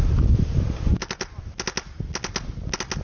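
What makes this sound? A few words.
paintball marker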